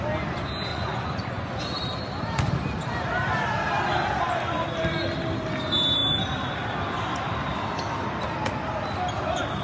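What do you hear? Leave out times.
Volleyball tournament ambience in a large hall: many overlapping voices of players and spectators talking and calling out, with balls being hit and bouncing on the courts. Short high-pitched tones come through now and then.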